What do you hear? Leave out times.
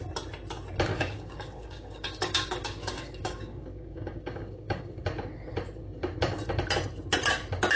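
Metal teaspoon clinking and scraping against a glass mug while stirring a drink, in irregular clusters of sharp clinks.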